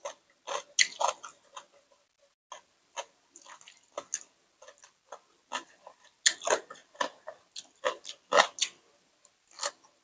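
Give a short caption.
Close-miked mouth sounds of someone eating a papaya salad and raw greens: irregular wet smacks and crunches, with short pauses between mouthfuls.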